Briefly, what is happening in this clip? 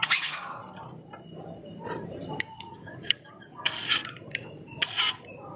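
A flock of budgerigars chattering, with short scratchy chirps and squawks coming in bursts.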